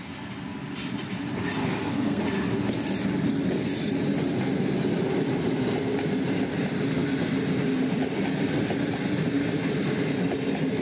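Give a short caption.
A class 754 diesel-electric locomotive hauling a passenger train past.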